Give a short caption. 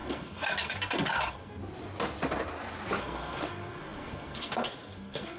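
Kitchen clatter of metal on metal: a stainless steel mixing bowl and utensils knocking and clinking on a steel counter in a string of separate sharp impacts.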